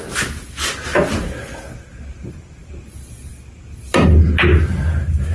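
Pool shot: the cue tip strikes the cue ball with a sharp click, and about half a second later the cue ball clacks into an object ball. A low rumble of balls rolling on the table cloth follows.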